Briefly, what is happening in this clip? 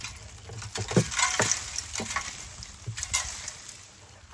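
Scraping and rustling as old nest debris is cleared out of a wooden barn owl nest box, with dusty material falling out and a few sharp knocks against the box. The scraping comes in irregular spells.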